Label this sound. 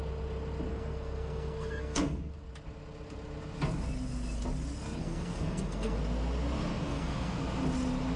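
telehandler engine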